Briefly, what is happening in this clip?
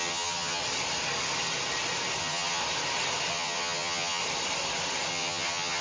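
Sawmill band saw running and cutting lengthwise through a large teak beam: a steady mechanical whirr of blade and machinery.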